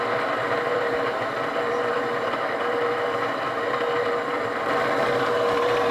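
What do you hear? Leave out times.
Drill press running with a reamer in its chuck, hand-fed into a hole in a metal part.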